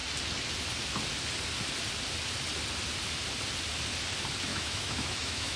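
Steady rain falling on a puddle and wet ground: an even hiss with a few separate drop ticks.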